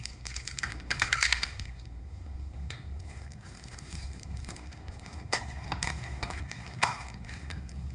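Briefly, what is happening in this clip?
Fingers crumbling and scraping pressed eyeshadow powder in a hard plastic makeup palette: a run of small crackles and clicks.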